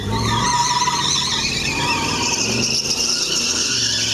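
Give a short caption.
Classic Ford Mustang doing donuts: rear tyres squealing steadily on the tarmac while the engine revs rise and fall.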